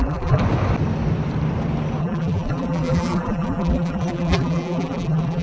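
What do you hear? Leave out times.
Steady road-vehicle noise: engines running with a low hum and a haze of traffic sound.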